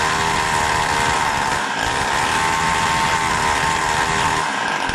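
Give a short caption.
Samurai 40cc two-stroke mini-bike engine running on the stand with a sputtering note that doesn't climb in revs.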